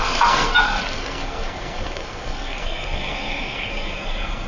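Wild turkey gobbler gobbling, a rapid rattling run that ends under a second in; a fainter, higher call follows near the end.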